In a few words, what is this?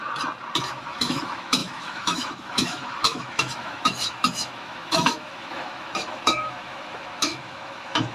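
wok stir-frying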